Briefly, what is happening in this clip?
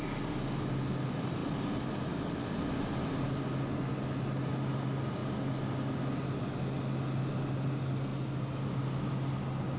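Cessna Conquest's twin turboprop engines and propellers droning steadily in flight, heard from inside the cabin, with a strong deep hum that holds one pitch over a dense rushing noise.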